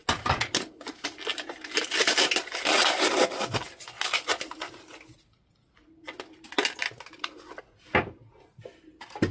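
Paper and plastic packaging crinkled and torn for about five seconds, then a few sharp clicks and taps as a small plastic lip balm pot is handled out of its clear plastic blister pack.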